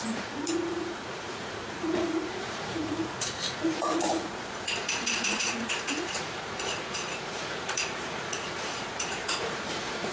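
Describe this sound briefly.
Steel kitchen utensils clinking and tapping against a ceramic mug as coffee is poured from a saucepan through a small strainer.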